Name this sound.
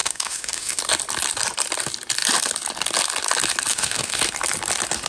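foil wrapper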